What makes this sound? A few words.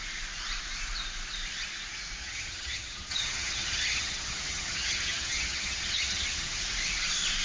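river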